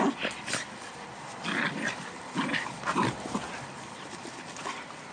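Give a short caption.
Dogs play-fighting, growling in short, irregular bursts as they wrestle.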